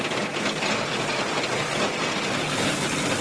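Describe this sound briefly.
Small threshing machine driven by an animal-powered gin, running steadily as wheat sheaves are fed into its drum to separate the grain from the ears.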